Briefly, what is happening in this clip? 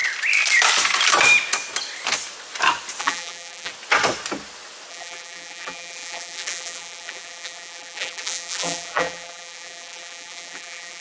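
Hand work on materials: irregular knocks and clinks.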